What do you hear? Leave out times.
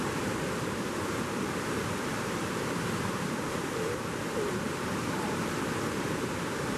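Rushing water, a steady loud roar of a river or falls over rocks, unbroken throughout.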